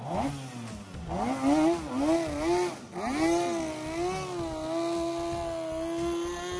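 Racing hydroplane's two-stroke outboard engine revving in quick blips while held in the shallows, dropping out briefly about two and a half seconds in, then revving up and holding a steady high pitch as the boat planes away.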